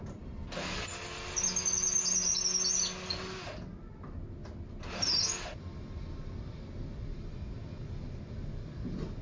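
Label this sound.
drill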